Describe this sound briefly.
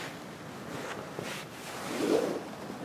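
Cotton karate gi rustling against a clip-on lapel microphone in several soft swells as the arms move through a sequence of blocks.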